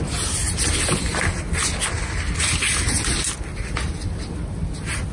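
Angle-grinder parts handled in gloved hands: irregular rustling and small plastic-and-metal clicks, the sharpest click about three and a half seconds in, followed by a few lighter clicks.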